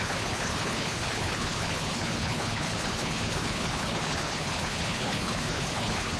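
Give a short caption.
Steady hiss of heavy rain and rushing floodwater, even throughout, with a faint low hum underneath.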